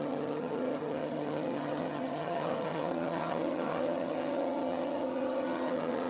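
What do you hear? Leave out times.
Gas pickup-truck engines at full throttle, dragging a weight-transfer pulling sled.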